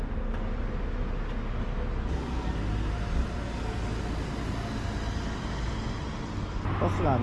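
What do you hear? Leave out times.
Road traffic on a city street: motor vehicles running and passing.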